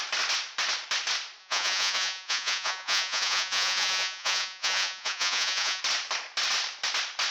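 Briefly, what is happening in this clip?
Firecrackers going off in a dense, rapid run of cracks and pops, nearly continuous with only brief short gaps.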